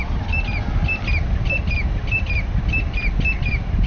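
A small bird calling a run of short, high chirps, two or three a second, over a steady low rumble.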